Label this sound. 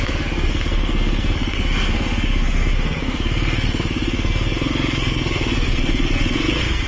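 dirt bike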